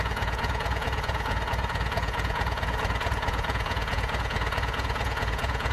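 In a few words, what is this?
tractor engine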